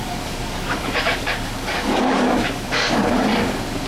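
Two short breathy exhalations, the first a little louder, after a few faint rustles of cotton fabric being folded in the hands.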